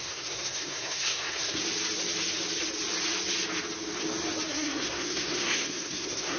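A loud, steady hiss of rushing air that starts abruptly, with a steady hum joining about a second in.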